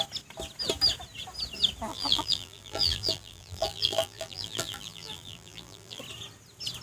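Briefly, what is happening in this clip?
Chicks peeping steadily in short, high, falling chirps over low clucking from the adult chickens.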